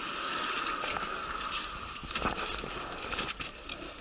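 Inflatable PVC boat being pushed off the shore into the water: the hull scrapes and rubs over the sandy bank, with water noise and a few knocks from handling.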